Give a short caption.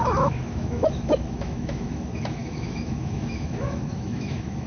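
Chickens clucking in a flock.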